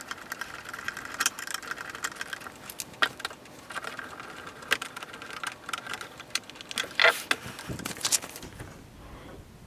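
Screwdriver turning small screws into a 3D-printed plastic clock frame: a fast, rattling run of small clicks with a few sharper clicks, stopping about eight and a half seconds in.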